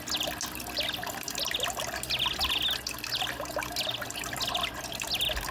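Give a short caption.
Water trickling down the steps of a small rock garden water feature.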